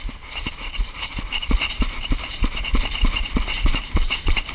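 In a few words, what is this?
footsteps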